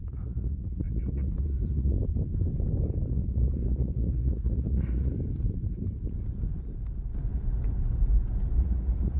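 Hooves of a running wildebeest herd drumming on the ground, a dense, continuous patter of many hoofbeats. It builds over the first second or two, then stays loud.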